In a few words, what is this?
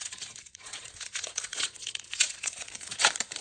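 foil wrapper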